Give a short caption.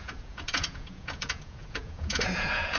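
Ratchet wrench clicking in irregular short strokes while the differential cover bolts are tightened to torque.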